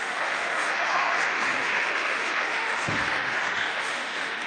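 Steady applause from the crowd in an indoor arena, with a single soft thump about three seconds in.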